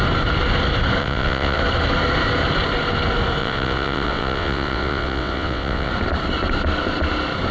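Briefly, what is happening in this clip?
Hero Impulse motorcycle's single-cylinder engine running, with road and wind noise, while riding in traffic.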